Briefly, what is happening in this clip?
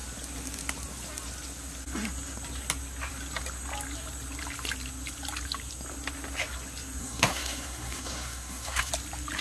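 Wood fire crackling under a wire grill of roasting onions and garlic, with scattered sharp pops over a steady low hum.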